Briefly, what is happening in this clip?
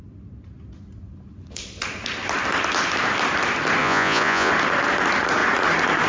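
Audience applauding.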